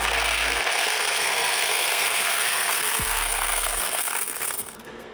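A large mass of quarters poured from a plastic bin into the plastic tray of a coin-counting scale: a dense, continuous clatter of coins that stops about five seconds in.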